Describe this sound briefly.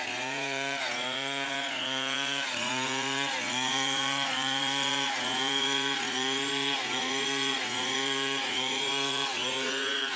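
Long-bar gasoline chainsaw ripping lengthwise along the grain of a hardwood slab to cut planks, running at full throttle under load.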